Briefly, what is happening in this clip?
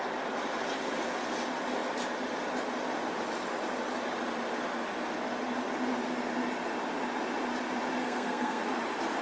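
A passenger train hauled by a DB Class 103 electric locomotive pulling away along the platform. Its coaches roll past with a steady noise of wheels on rail, and there are a few faint clicks.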